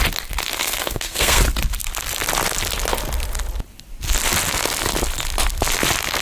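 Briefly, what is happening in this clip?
Crunchy yellow foam-bead slime being squeezed and kneaded by hand, crackling and crunching.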